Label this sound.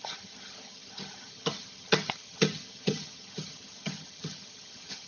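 baby kicking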